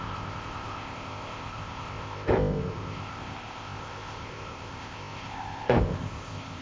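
A half-pipe tipper semi-trailer raising its dump body on its hydraulic ram: a steady mechanical running with a constant whine from the truck's tipping drive. Two sharp clunks come about two and a half and five and a half seconds in.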